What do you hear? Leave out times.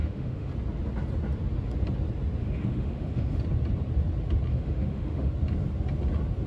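Electric commuter train running on the rails, a continuous low rumble with a steady whine on top.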